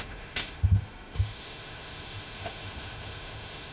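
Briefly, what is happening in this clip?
Round ink-blending brush rubbed over cardstock in soft, faint swishing strokes, laying blue ink into the corners of the panel. A few light taps and knocks on the craft mat come with it.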